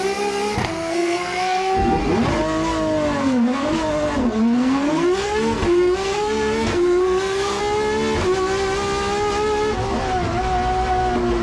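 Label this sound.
race car engine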